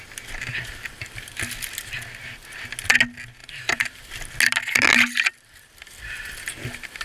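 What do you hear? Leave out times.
Skis swishing through deep powder snow, rising and falling with the turns.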